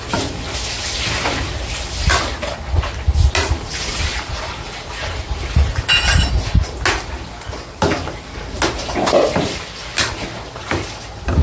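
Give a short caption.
Metal spatula and ladle scraping and clanking irregularly against a steel wok as cubes of pork belly and skin are stirred, over a light sizzle of the fat starting to render.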